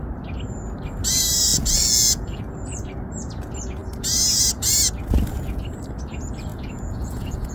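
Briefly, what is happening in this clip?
Small songbirds calling.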